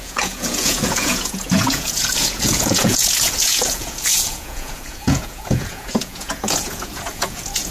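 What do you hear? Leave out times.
Water splashing and trickling as vervet monkeys play in a pool: a string of separate sharp splashes.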